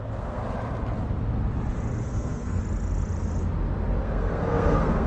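Log splitter's gas engine running steadily, a low hum that grows slightly louder toward the end, with a thin high hiss for about two seconds in the middle.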